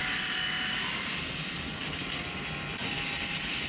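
GrindLux 4000 bandsaw blade sharpener's tooth advancer running on its own with the grinding wheel switched off, a steady mechanical whir with a sharp click about three seconds in.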